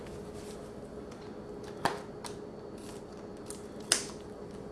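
Scissors snipping through the plastic wrapping of a sausage package: a few short, sharp cuts, the loudest about four seconds in.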